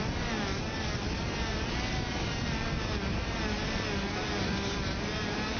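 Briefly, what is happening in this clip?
Handheld electric grinder with a small buffing wheel running against the rubber of a conveyor belt, roughening the surface for a splice. Its motor whine wavers up and down as the wheel is pressed and moved, over a loud steady noise.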